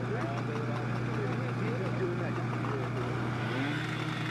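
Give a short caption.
A fire apparatus engine running steadily.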